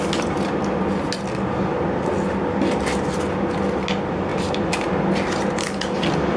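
Dried bay leaves crinkling and lightly tapping against a frying pan as they are dropped in among garlic cloves and olives: a scattering of small, faint clicks over a steady background hum.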